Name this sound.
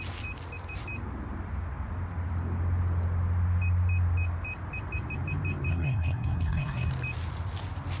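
metal detector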